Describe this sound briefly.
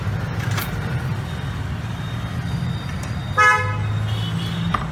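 Steady street traffic rumble.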